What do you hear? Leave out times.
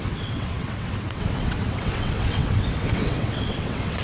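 Outdoor ambience with small birds chirping in short high notes, a few sharp light clicks, and soft pats of hands kneading bread dough on a wooden board.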